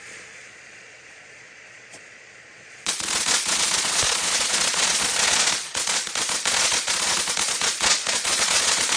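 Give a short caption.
Consumer ground firework fountain hissing steadily as it sprays sparks.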